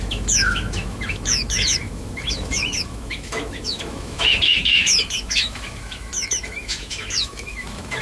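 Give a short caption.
Small songbirds chirping in many short, high calls, with several louder flurries of calls and wing flutters.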